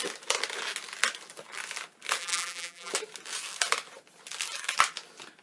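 Latex modelling balloons being twisted and squeezed by hand, their skins rubbing against each other and against the fingers in irregular bursts.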